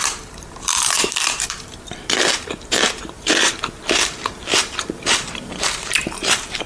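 Crunching, chewing sounds of mock eating: a run of sharp crunches, roughly two a second.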